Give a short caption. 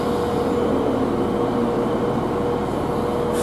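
Steady railway station background hum with a continuous low drone.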